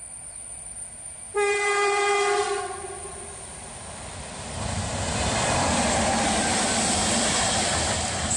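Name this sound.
locomotive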